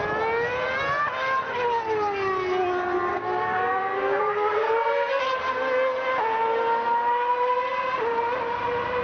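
Formula One cars' 2.4-litre V8 engines running at high revs on track. The pitch climbs and drops sharply at a gear change about one and a half seconds in, then rises again and holds a steady high note broken by further gear changes.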